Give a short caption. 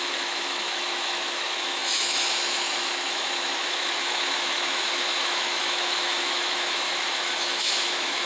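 Diesel engines of a JR Shikoku 2000 series tilting express train running as it moves slowly along the platform, over a steady low hum.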